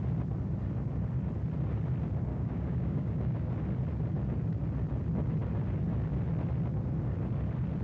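Steady deep rumble of aerial bombs exploding on a city, with no single blast standing out.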